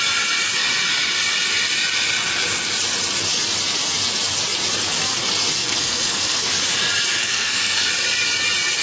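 Steady high-pitched hiss of the machinery of a running corn-grits kurkure snack processing line.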